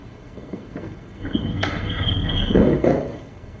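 Handling noise of hand puppets and props being moved on a wooden table: faint clicks at first, then louder rustling and knocks from about halfway through, with a sharp knock about three seconds in.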